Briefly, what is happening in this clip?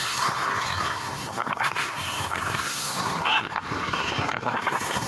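Wind buffeting the microphone on a motorcycle riding at just over 30 km/h.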